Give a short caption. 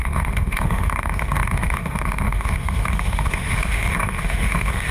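Heavy wind noise on a glider-mounted camera's microphone as a hang glider takes off and climbs.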